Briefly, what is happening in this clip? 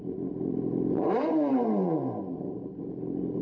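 Kawasaki Z800's inline-four engine through a Lextek MP4 aftermarket silencer, idling and revved with the bike standing still.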